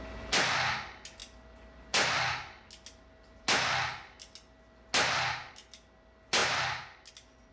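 Six shots from an Uberti 1875 No. 3 Schofield single-action top-break revolver chambered in .38 Special, fired slowly about a second and a half apart, each with a short echoing tail. Fainter clicks come between the shots as the hammer is cocked for each one.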